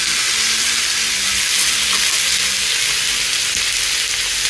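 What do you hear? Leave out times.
A hot pot of layered rice sizzling hard just after a mix of oil and hot water has been poured around it, with pita-bread tahdig frying in oil on the pot's bottom over high heat.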